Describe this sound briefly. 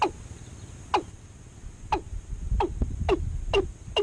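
Watercock calling.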